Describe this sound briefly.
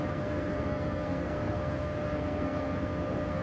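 Machinery at a deep borehole drilling site running steadily: a constant drone with a few held humming tones that does not change.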